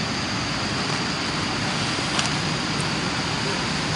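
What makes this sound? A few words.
ambient noise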